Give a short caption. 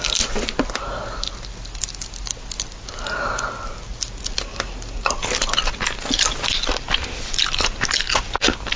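Shells of sauce-coated cooked prawns cracking and crackling as they are pulled apart and peeled by hand, mixed with close-up chewing and crunching.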